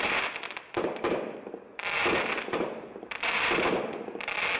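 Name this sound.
fireworks cake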